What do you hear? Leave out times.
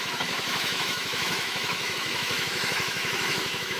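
JG 125 chopper running steadily, driven by a small petrol engine, its blades chopping feed material that pours out of the chute. The engine's running note and the cutter's dense whirring noise hold steady with no change in speed.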